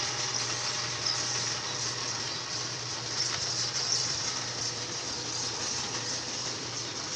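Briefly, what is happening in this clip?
Motor-driven clay mixing machine running steadily as soil is fed through it.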